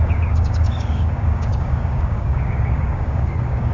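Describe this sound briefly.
Shortwave static hissing from a Tecsun PL-660 portable receiver's speaker as it is tuned across the upper bands, with no station coming through. Birds chirp briefly several times over the hiss.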